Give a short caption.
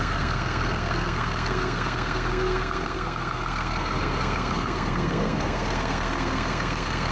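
Rear-mounted Caterpillar diesel engine of a 2007 Blue Bird All American school bus idling steadily.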